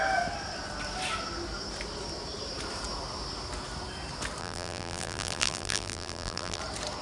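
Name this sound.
rooster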